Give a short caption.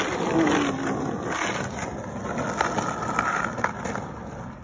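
Skateboard wheels rolling on asphalt: a steady rumble that slowly fades as the board coasts.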